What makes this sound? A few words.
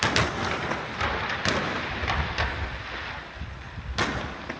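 fireworks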